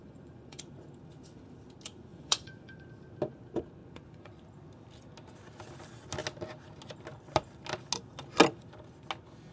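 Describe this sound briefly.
Typing on a computer keyboard.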